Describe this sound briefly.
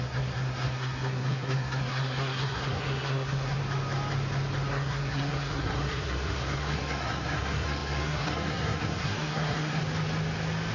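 Pro stock pulling tractor's turbocharged diesel engine running steadily at low revs.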